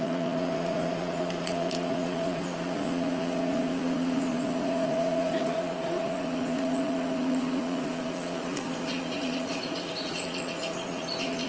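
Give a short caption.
Sound-art piece built from field recordings, played over loudspeakers: a steady drone of several held tones.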